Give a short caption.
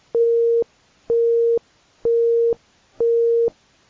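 Isochronic tone.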